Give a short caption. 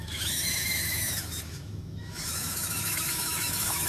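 Electric drive of a WPL B-24 Gaz-66 1/16 RC truck, a brushed motor and gearbox, whining high-pitched as the truck drives.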